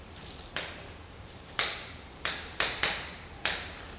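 Chalk tapping and scraping on a chalkboard as letters are written: about six sharp, separate taps of the chalk striking the board, spread over a few seconds.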